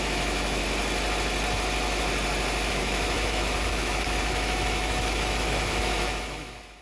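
1990–97 Honda Accord engine idling steadily, with the replacement alternator charging the battery at a little over 14 volts. A single sharp click about halfway through as the multimeter dial is turned, and the sound fades out near the end.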